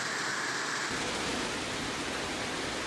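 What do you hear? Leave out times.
Heavy rain pouring down in a steady, loud hiss.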